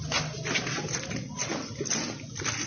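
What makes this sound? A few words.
footsteps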